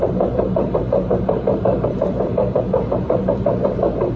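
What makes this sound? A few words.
heart monitor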